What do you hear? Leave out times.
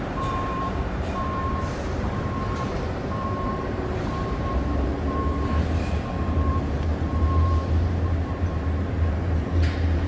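Downtown street traffic.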